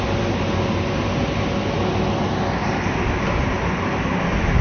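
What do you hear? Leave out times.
A steady mechanical hum over an even hiss.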